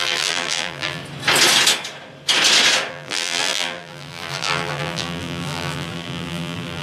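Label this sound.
excavator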